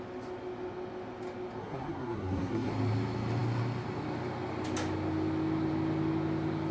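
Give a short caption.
Diesel railcar engine idling steadily.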